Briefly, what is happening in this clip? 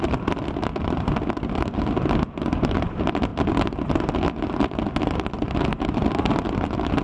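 A dense, unbroken barrage of aerial fireworks: rapid overlapping bangs and crackling with no pause.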